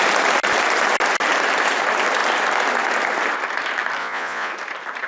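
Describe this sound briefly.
Audience applauding in a large hall.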